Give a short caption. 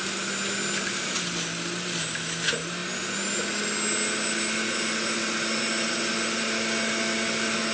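Electric juicer running loudly, juicing peeled orange pieces.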